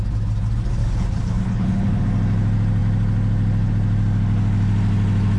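1969 Chevelle SS's 454 big-block V8, bored 30 over, idling with a deep rumble through its factory exhaust, heard from inside the cabin. The idle rises slightly about two seconds in.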